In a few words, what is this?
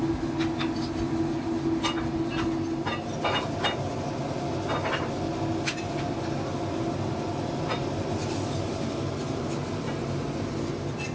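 factory machinery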